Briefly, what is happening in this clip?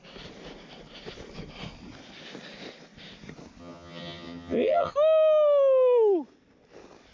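A wooden sled runs down a packed-snow track with a steady scraping hiss.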